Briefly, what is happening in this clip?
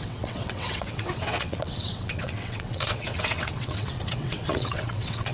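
A dog moving close by: faint scattered clicks and rustles over a low steady hum.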